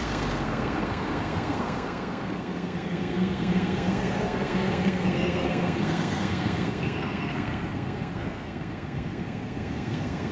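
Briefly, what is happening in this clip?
Busy city road traffic: cars, vans, taxis and double-decker buses passing, their engine and tyre noise swelling and fading as each goes by.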